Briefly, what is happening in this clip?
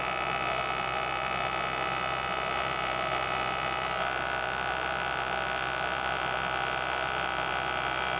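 Steady electrical machine hum with several high whining tones held at fixed pitch.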